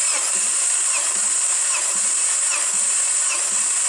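Electric drill spinning the crankshaft of a Volvo B5244S5 2.4-litre 20-valve inline-five, starting abruptly and running steadily with a high whine, with a low thud about every three-quarters of a second as the piston comes up on compression. This is cranking for a compression test on the second cylinder, which builds to 10 kg/cm².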